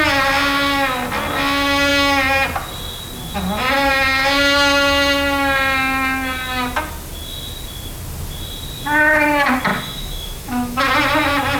Mladinska, Maribor, Slovenia - late night creaky lullaby for cricket/15
cricket outside, exercising creaking with wooden doors inside